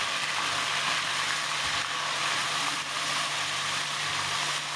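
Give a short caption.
Grated onion, wet with its own juice, sizzling loudly in hot oil with curry leaves in an aluminium karahi. The sizzle is steady and slowly eases off as the water boils away.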